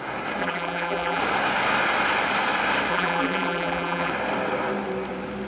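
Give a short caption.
Small 23 mm silver-spark ground fountain burning.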